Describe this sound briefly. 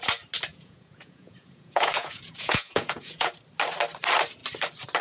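Hockey stick blade scraping and clacking on a plastic shooting pad as pucks are handled.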